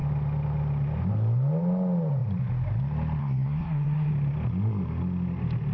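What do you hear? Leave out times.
Engines running in slow traffic.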